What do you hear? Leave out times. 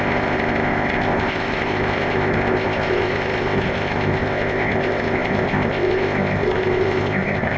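John Deere 2720 compact tractor's three-cylinder diesel engine running while working its front-end loader.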